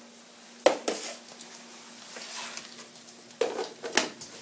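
Several sharp plastic clacks and knocks from a clear plastic food container of Cheerios being handled, about half a second in and again around three and a half seconds in, with a faint steady hum that stops about three and a half seconds in.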